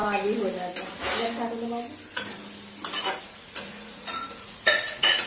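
Tomato-and-onion masala sizzling in hot ghee in a kadhai while a spatula stirs and scrapes it around the pan, with sharp clinks of the spatula against the metal about five seconds in.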